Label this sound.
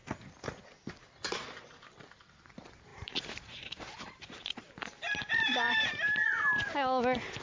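rooster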